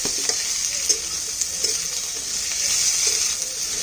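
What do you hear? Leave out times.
Potato, bitter gourd, brinjal and drumstick pieces sizzling as they fry in hot oil in a kadai while being stirred, with scattered knocks and scrapes of the stirring utensil against the pan.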